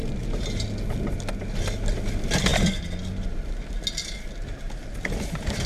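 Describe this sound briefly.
Car driving on an unpaved steppe track, heard from inside the cabin: the engine runs steadily under road noise.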